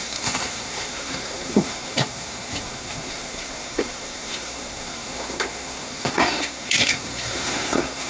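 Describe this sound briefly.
Handling of a cardboard box.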